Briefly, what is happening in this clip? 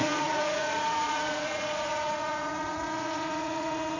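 Model gyrocopter's motor and propeller flying overhead.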